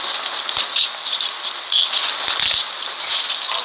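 Scattered sharp clicks and crackles over a steady hiss on a phone voice-note recording, with a cluster of clicks about two and a half seconds in.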